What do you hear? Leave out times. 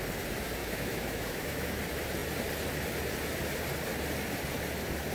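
Steady rushing noise of wind and sea surf at the water's edge, with low rumbling buffets of wind on the microphone.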